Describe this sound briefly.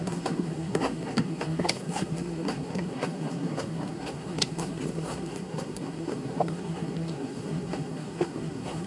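Close-up chewing of fresh green leaf lettuce wrapped around food.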